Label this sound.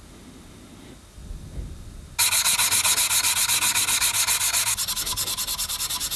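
sanding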